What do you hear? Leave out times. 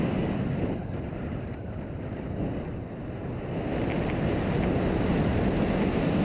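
Loud, steady rush of wind buffeting the microphone of a camera mounted on a hang glider in unpowered gliding flight, the airflow from the glider's airspeed.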